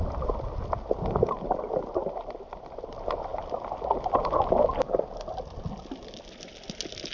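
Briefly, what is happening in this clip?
Muffled, gurgling water sound picked up by a submerged camera, with irregular sloshing.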